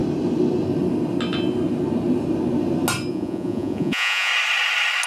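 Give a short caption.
Hammer striking a steel letter stamp held on forged steel on an anvil, stamping a letter.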